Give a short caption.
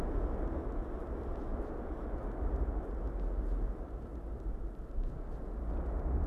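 Cumbre Vieja volcano erupting from several lava-fountaining vents: a steady, deep rumbling noise, heaviest in the low end, without separate bangs.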